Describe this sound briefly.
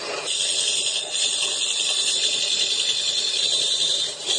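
Band saw cutting brass plate.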